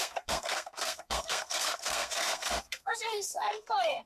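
Loud rubbing and scraping handling noise, with a few low thumps, as a plastic Nerf blaster is moved about right against the phone's microphone; a child's voice comes in near the end.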